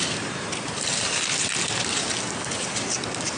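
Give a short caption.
Dry leaf litter rustling and crackling, with scattered sharp crackles.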